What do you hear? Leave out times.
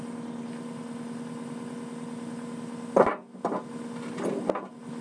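A heavy machine's engine runs steadily.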